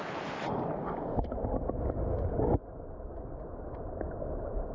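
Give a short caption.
Small mountain stream running over rocks, heard at the surface.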